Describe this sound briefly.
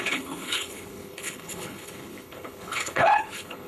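Irregular metallic clicks, knocks and rattles as the mechanism of a Victor 16 mm sound film projector and its cables are handled and fitted into the projector's case.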